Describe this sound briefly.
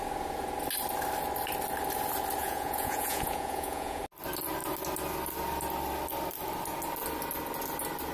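Kitchen handling sounds: scattered small clicks and soft squishes over a steady hum.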